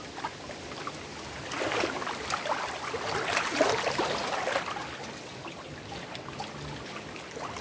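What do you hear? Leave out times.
Small lake waves lapping and splashing against shoreline rocks.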